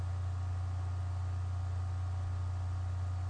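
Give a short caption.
Steady low hum with a few faint, steady higher tones above it and a light hiss, unchanging throughout: the background noise of a poor-quality webcam stream's audio, with no speech.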